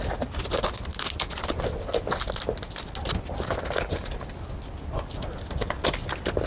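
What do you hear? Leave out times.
Handling noise of a padded triangle battery bag being strapped onto an e-bike frame: irregular rustles, scrapes and strap pulls.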